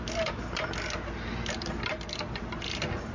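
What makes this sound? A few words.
wrench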